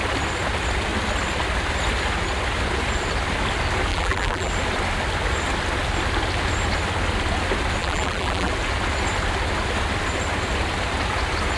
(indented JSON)
{
  "title": "Winkhauser Tal, Deutschland - essen, winkhauser tal, small stream at bridge",
  "date": "2014-05-14 09:20:00",
  "description": "Auf einer Brücke über einen kleinen Bach im Naturschutzgebiet Winkhauser Tal. Der Klang des Wassers und der Vögel an einem sonnigem, leicht windigem Fühlingsmorgen.\nAt a bridge across a small stream at the nature protection zone winkhauser valley. The sound of the water and the birds at a mild windy, sunny spring morning.\nProjekt - Stadtklang//: Hörorte - topographic field recordings and social ambiences",
  "latitude": "51.45",
  "longitude": "6.94",
  "altitude": "75",
  "timezone": "Europe/Berlin"
}